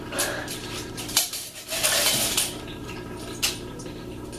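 Coins clinking and rattling in a small container: a couple of sharp clanks and a short burst of jingling shaking about two seconds in.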